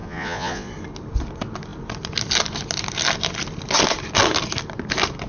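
Foil wrapper of a Panini Prizm basketball card pack being torn open and crinkled by hand: a run of sharp crackles, loudest about three and a half seconds in.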